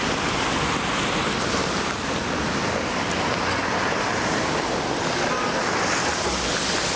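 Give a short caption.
Steady street traffic noise from cars driving on a wet, slushy road.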